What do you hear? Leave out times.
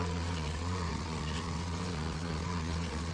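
Petrol brush cutter engine running steadily at a near-constant speed while its head cuts through overgrown weeds.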